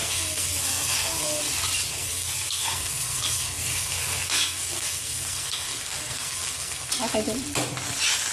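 Egg fried rice sizzling in a stainless steel wok while a metal spatula stirs and scrapes it, with scattered sharp clicks of the spatula against the pan. The sound cuts off abruptly near the end.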